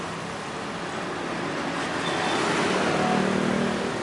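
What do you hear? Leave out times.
Busy road traffic running steadily.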